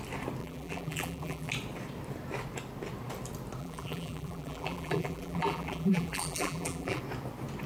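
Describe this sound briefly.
Close-up chewing and mouth sounds of someone eating curry and rice.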